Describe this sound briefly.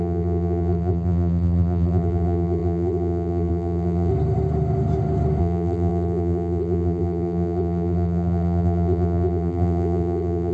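NefAZ 5299 city bus heard from inside the cabin while driving at a steady speed.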